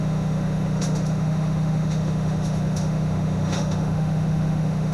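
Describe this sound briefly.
Steady low hum of a switched-on Hobart MIG welder, with a few light metallic clinks scattered through it.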